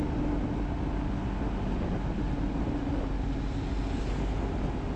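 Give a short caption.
Motorcycle engine running at a steady cruising speed, its note holding even, with wind rumbling on the microphone.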